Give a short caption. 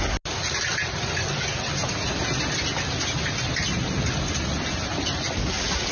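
Hail and heavy rain pouring down, a dense steady hiss.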